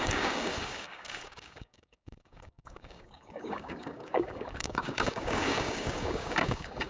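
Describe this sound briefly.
A long pole knocking against the side of a small boat, with water sloshing and splashing as the pole is worked down into deep water.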